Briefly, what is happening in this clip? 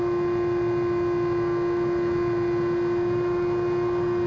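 The electric motor and three-blade 9x6 propeller of a SkyWalker FPV plane (Turnigy Aerodrive SK3 35/36 1400kv brushless) running at steady throttle in flight. It makes a constant, unchanging whine over a rush of air, picked up by the camera mounted on the plane.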